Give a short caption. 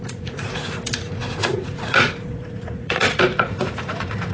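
Wooden panel and wooden rail clamp being handled on a workbench: scattered light knocks, taps and clicks.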